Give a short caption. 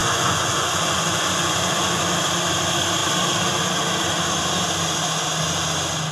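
Crawler bulldozer's diesel engine running steadily as it pushes and levels soil, with an excavator working close by.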